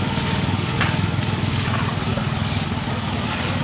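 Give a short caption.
A motor vehicle's engine running with a low rumble.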